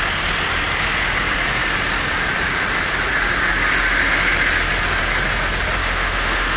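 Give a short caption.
Diesel engines of a slow convoy of large farm tractors running as they pass close by, mixed with street traffic.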